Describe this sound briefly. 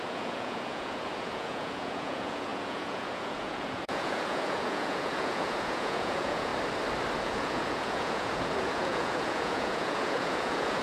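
Fast-moving floodwater rushing in a steady noisy wash with no distinct splashes.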